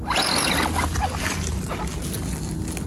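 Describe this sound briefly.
Electric motor and geared drivetrain of an RC scale crawler with a Land Rover Defender body whining steadily at a low crawl. A few louder scrabbling bursts of the tyres in leaf litter and dirt.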